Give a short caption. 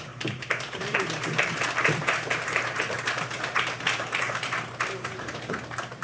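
Audience applauding.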